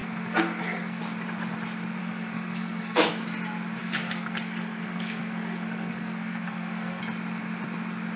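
A steady low hum with a few scattered knocks and clicks; the loudest knock comes about two and a half seconds in, and two faint clicks follow about a second later.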